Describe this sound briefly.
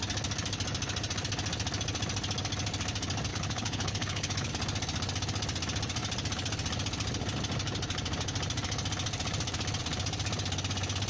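Outrigger boat's engine running steadily at cruising speed, a loud, even drone with a fast pulse, heard from on board.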